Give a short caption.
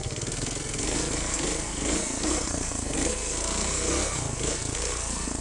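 Trial motorcycle engine running under the rider on a rough trail, its pitch rising and falling as the throttle is opened and closed.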